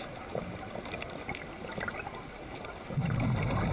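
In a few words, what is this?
scuba regulator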